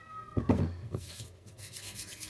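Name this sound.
hands rubbing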